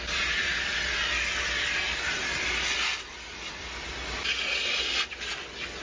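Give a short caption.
Gas-station car vacuum running, its hose sucking air as the nozzle is worked over the car's interior and floor carpet, with a hiss that rises and falls as it moves.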